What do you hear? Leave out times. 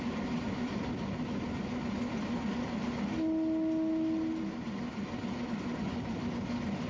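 Diesel shunting locomotive's engine running steadily.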